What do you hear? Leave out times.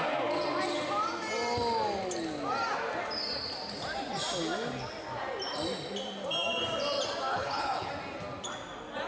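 Indoor volleyball play in a large echoing gym: the ball being struck, sneakers squeaking on the hardwood court, and players and spectators calling and shouting.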